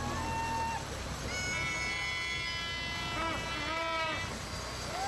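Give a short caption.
Young people on the back of a slowly passing truck shouting and whooping in long, drawn-out calls, several at once, each call sliding down in pitch as it ends. The truck's engine runs low and steady underneath.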